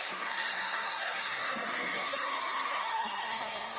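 A group of children shouting and cheering together, many high voices overlapping, with a low thud about every second and a half.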